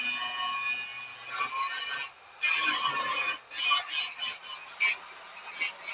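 A metal-working tool squeals and scrapes against car spring steel as a blade is shaped. It comes in strokes: a long one, a second about two and a half seconds in, then a run of short bursts, with a quieter hiss near the end.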